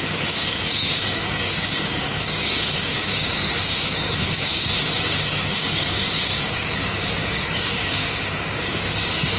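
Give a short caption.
African grey parrot chicks giving a continuous raspy, hissing begging sound that swells and fades in uneven pulses, over a steady low hum.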